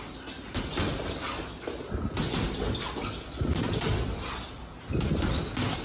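Boxing gloves punching a hanging heavy bag: a series of dull thuds in quick, irregular combinations, about a dozen hits.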